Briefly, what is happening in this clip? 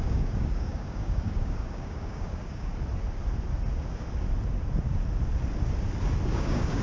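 Sea surf breaking and washing over shoreline rocks, with wind rumbling on the microphone. The noise is continuous.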